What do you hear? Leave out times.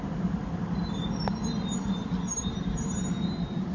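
Double-deck electric suburban train pulling in along the platform and slowing: a steady low rumble of wheels on rails.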